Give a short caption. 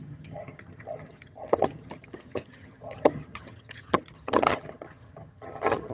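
Small metal objects jingling irregularly, with scattered clicks and knocks.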